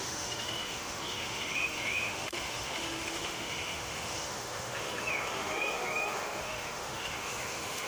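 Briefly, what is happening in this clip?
A chorus of songbirds chirping without pause, many short quick notes, over a steady high-pitched hiss.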